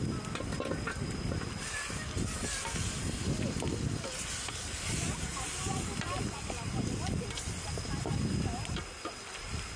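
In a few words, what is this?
frying food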